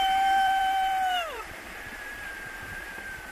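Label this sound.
human voice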